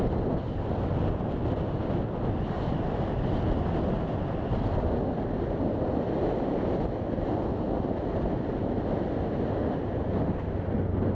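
Steady wind rush buffeting the microphone of a motorcycle on the move, with the Honda CB500X's parallel-twin engine running steadily underneath.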